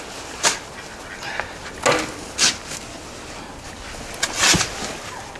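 A spade scooping loose soil and tipping it into a metal wheelbarrow: a few short scrapes and rushing pours, the loudest a little past the middle.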